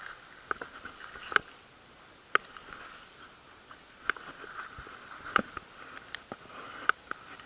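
About nine irregular sharp clicks and knocks from a Shimano Aldebaran BFS XG baitcasting reel and rod being handled, over a steady faint hiss.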